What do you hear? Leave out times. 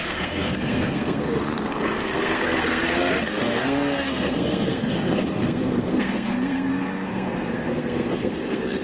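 Vintage 250 cc two-stroke motocross motorcycles racing past, their engines revving up and down again and again through the corners and gear changes.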